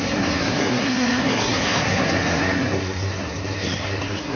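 Hydraulic excavator's diesel engine and hydraulics working hard while demolishing a wood-frame building, with a whining tone that falls away about three seconds in.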